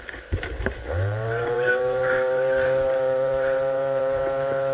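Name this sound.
machine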